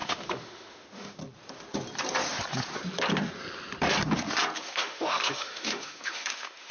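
Hand pulling repeatedly at a car door handle that is frozen shut: irregular plastic clicks, knocks and rattles as the iced-up door fails to open.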